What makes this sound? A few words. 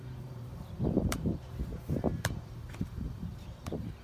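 volleyball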